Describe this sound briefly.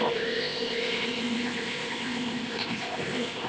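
Surface grinder wet-grinding a metal plate.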